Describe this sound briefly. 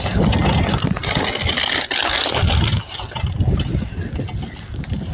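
Wind buffeting the microphone during a bicycle ride, a rough, uneven rumble with scattered knocks and rattles.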